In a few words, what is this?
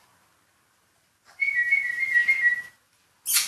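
whistling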